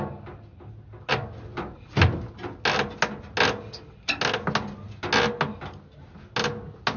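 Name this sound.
screwdriver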